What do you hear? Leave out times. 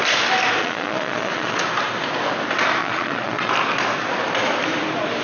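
Ice hockey game sounds: skates scraping the ice under indistinct shouting voices, with sharp clacks and knocks of sticks and puck at irregular intervals.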